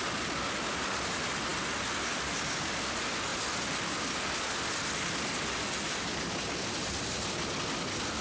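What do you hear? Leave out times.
A freight train of tank cars passing close by, its wheels running steadily and loudly over the rails.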